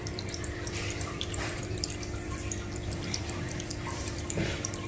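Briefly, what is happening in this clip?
Thin stream of water trickling from a straw onto a small spinning popsicle-stick water wheel and dripping and spattering into a shallow tray of water, many small drips in quick succession.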